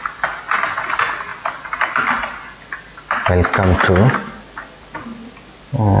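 Typing on a computer keyboard: a quick run of key clicks for the first few seconds, then a few scattered clicks near the end.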